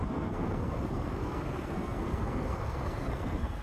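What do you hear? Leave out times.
Wind rushing over the microphone of a car travelling at motorway speed, mixed with road noise.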